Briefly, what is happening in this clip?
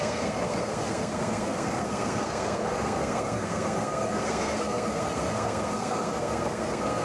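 TOS MCSK 8 vertical turning lathe running its clamping table, a steady loud mechanical drive noise.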